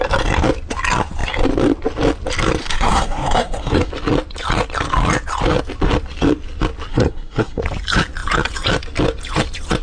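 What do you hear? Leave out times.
Hard ice being bitten and chewed.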